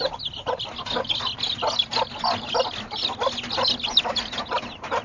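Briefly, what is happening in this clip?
A brood of native and Silkie chicken chicks cheeping in a dense, rapid chorus of short high calls.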